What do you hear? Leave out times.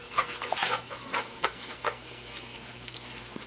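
A dog panting softly, with faint scattered clicks and rustles as it moves about its bedding in a wire crate.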